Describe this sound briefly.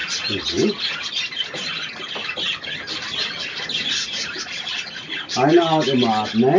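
A roomful of budgerigars chattering and squawking without a break, a dense, steady din of rapid high calls.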